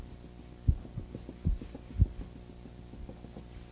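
A few soft, dull thumps, about four, over a steady low hum.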